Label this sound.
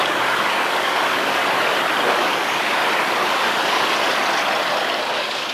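river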